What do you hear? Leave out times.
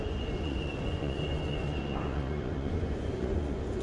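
Steady low rumble and hum of a railway station's machinery: the escalator running and a train at the platform.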